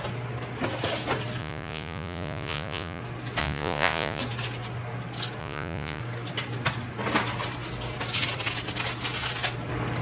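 A cardboard kit box being opened, then plastic candy packets and a paper sheet crinkling and rustling as they are handled and pulled out, in irregular bursts over a steady low hum.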